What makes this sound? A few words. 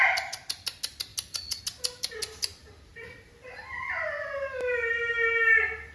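animal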